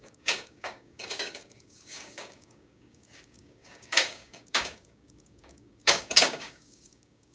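Manfrotto expansion pole and its clamp being handled and adjusted: an uneven string of sharp clicks and knocks of metal and plastic parts, the loudest about four and six seconds in.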